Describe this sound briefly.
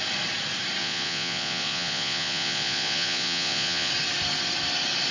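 Ridgid 16-gallon wet/dry shop vac with a 6.25-peak-horsepower motor running at full power just after switch-on, a steady rush of motor and suction, its hose being drawn over carpet.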